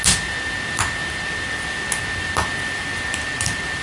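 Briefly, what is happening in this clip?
Plastic K'nex rods and connectors clicking as they are snapped together and handled: about six sharp, separate clicks.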